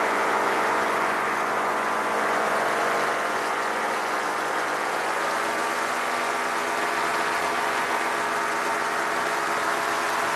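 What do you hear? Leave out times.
Paramotor engine and propeller running in flight.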